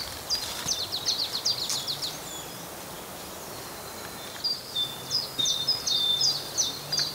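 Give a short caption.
A songbird singing repeated phrases of rapid, high trilled notes.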